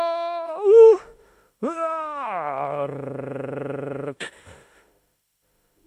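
A man's playful drawn-out vocalizing: a long held high "ooo", a short louder cry about half a second in, then a voice sliding steeply down in pitch into a low held growl that stops abruptly, followed at once by a single sharp knock.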